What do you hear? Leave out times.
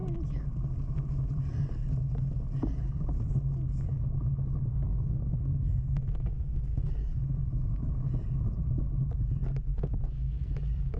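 Wind buffeting the microphone of a camera riding along on a mountain bike, a steady low rumble mixed with tyre noise over grass and leaves.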